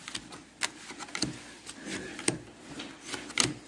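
Topps baseball cards being thumbed through by hand, one card at a time off a stack: quiet, irregular clicks and slides of card stock.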